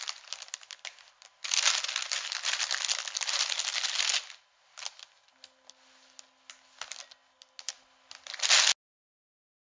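Clear plastic bread bag crinkling as bread rolls are taken out of it, loudest for a couple of seconds, then lighter rustles and small clicks, with one last short crinkle before the sound cuts off suddenly.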